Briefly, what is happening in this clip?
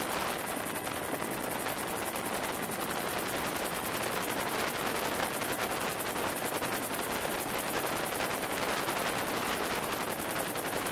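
UH-1 Huey helicopter in flight, heard from inside the cabin at the open side door: steady, loud rotor and engine noise mixed with rushing air.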